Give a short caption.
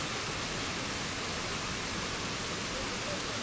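Water running down a small stepped rock cascade in a stream channel.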